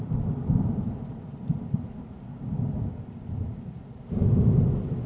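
Thunder rumbling over steady rain, loud at first, easing, then a second rolling rumble about four seconds in.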